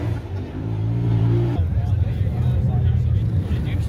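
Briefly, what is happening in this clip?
UTV engines revving hard on and off the throttle, pitch rising and falling again and again, as the machines climb a rocky hill course under load.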